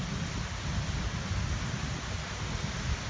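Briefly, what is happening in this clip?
Flood-swollen creek and waterfall rushing: a steady, dense wash of whitewater noise, heaviest in the low end.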